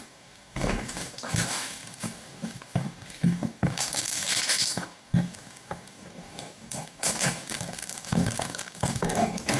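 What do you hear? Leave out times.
Clear plastic wrap crinkling and tearing as it is peeled off a cardboard box. The crackling comes in irregular spells, with two quieter pauses.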